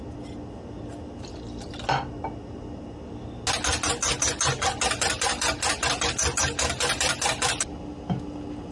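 Wire whisk beating yogurt sauce in a stainless steel bowl: a quick, even run of about seven strokes a second, lasting some four seconds. A single sharp knock comes shortly before the whisking starts.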